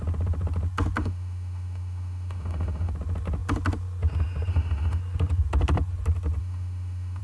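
Typing on a computer keyboard: runs of quick key presses in bursts, with a few louder single strikes, over a steady low hum.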